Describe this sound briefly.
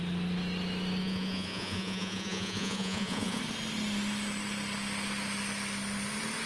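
Turbocharged diesel engine of a John Deere 7820 super stock pulling tractor at full throttle on a pull.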